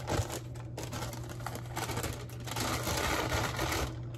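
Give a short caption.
A steady low electric hum.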